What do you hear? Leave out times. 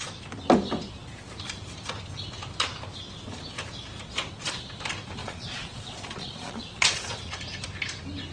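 Scattered light clicks and taps of hand tools and metal engine parts being handled while bolts are undone on an engine's timing chain module, irregular rather than rhythmic.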